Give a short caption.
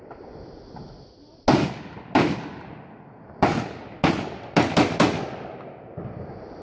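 Gunshots fired by a three-gun competitor, about nine in all.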